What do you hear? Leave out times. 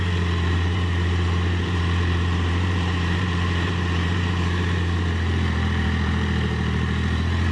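Mahindra 3525 tractor's three-cylinder diesel engine running steadily while it pulls a box blade through dirt.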